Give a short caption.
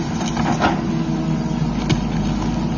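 Backhoe loader's diesel engine running steadily under load while the backhoe arm digs soil, with sharp clanks and knocks from the bucket and arm.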